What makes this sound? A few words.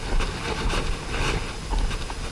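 footsteps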